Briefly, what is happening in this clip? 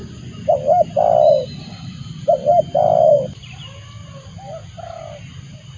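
Spotted doves (tekukur) cooing: short repeated cooing phrases in groups.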